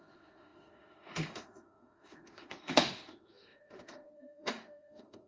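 Sliding patio door handled and rattled in its frame: a few sharp clacks and knocks, the loudest about three seconds in, with lighter clicks between.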